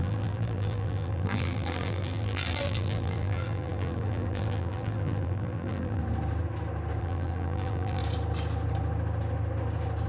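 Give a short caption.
Diesel engine of a Caterpillar M322 wheeled excavator running steadily while its grapple loads scrap metal into a rail car.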